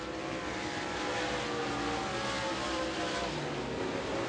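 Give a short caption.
V8 engines of several dirt-track modified race cars running at racing speed, their overlapping engine notes rising and falling as they go through the turns.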